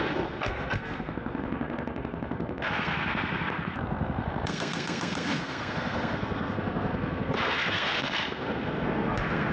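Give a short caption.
Bursts of rapid automatic gunfire from a helicopter at night, over the steady drone of the helicopter's engine and rotor.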